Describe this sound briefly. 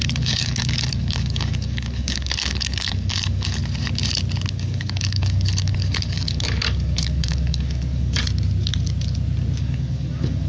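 Clear plastic bag of toy building bricks crinkling and rustling as it is handled and opened, with the loose plastic bricks clicking and rattling against each other inside. A low steady hum runs underneath.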